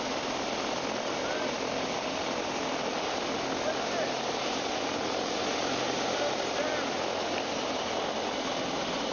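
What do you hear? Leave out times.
Helicopter running on the ground close by, a steady rotor and engine noise with a high turbine whine.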